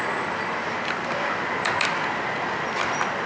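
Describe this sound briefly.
A steady faint hiss with a few light clicks.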